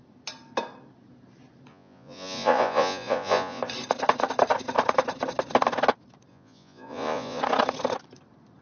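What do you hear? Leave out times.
Fresh ginger rubbed quickly back and forth on a fine metal rasp grater, making rapid scraping strokes. The grating comes in two bouts.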